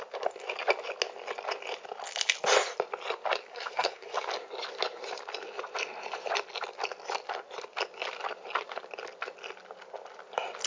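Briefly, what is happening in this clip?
Close-miked eating sounds.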